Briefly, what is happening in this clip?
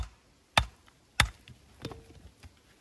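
Hammer striking building stone: a few lighter taps.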